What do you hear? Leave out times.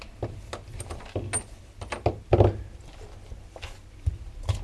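Irregular clicks and knocks of a Shurflo 12 V water pump's plastic housing being handled as its pump head is worked off the motor.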